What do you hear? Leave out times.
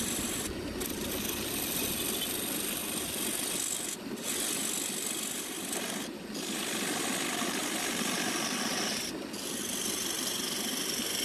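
Turning tool cutting into wood spinning on a lathe.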